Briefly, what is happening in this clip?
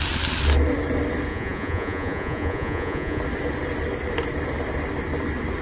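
A steady low hum with a hiss over it, in a kitchen where a pot is cooking on the stove.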